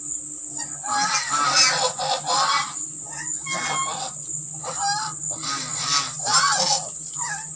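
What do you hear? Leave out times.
A flock of domestic geese honking agitatedly in repeated overlapping bursts.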